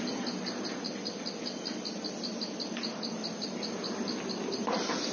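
A cricket chirping steadily, about four short pulses a second. One sharp click a little before the end.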